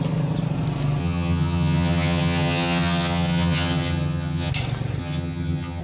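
A motor vehicle engine running nearby, growing louder to a peak about two and a half seconds in and then fading as it passes. A few short metal clicks follow about four and a half seconds in, from the gate's chain and padlock being handled.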